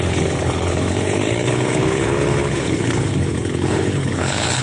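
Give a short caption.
Trail motorcycle engines revving hard and unevenly under load on a steep climb, the pitch rising and falling throughout.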